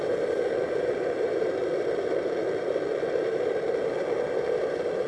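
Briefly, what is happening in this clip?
MSR DragonFly liquid-fuel camp stove burner running steadily at full flame under a pan of frying trout, a constant roar.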